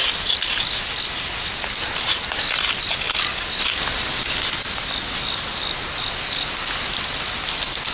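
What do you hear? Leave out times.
Carving knife whittling a small piece of wood: short, irregular scraping cuts and sharp clicks.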